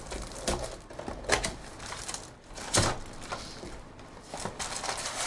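Plastic shrink wrap being torn off a cardboard trading-card box and the box flaps pried open: crinkling plastic and a run of sharp cardboard clicks and snaps, the loudest about three seconds in.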